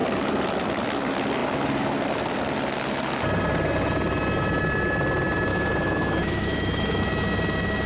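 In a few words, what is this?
helicopter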